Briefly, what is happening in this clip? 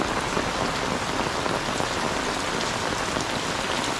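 Heavy rain pouring steadily.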